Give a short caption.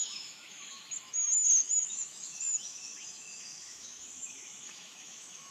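Morning chorus of many wild birds chirping and twittering in quick, high calls.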